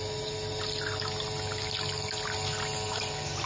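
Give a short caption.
Cold tap water running into a bowl of rice being rinsed, with small splashes as the grains are swirled by hand.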